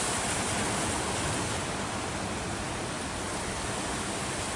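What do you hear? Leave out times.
Rough sea surf: waves breaking and washing up the beach in a steady rush of water noise that swells a little now and then.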